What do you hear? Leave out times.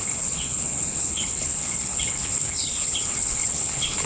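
Steady high-pitched insect drone.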